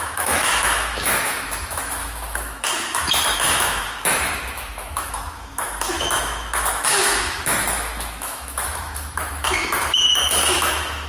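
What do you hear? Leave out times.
Table tennis ball being hit with bats and bouncing on the table: a quick, uneven run of sharp clicks with brief pauses, as in a training drill.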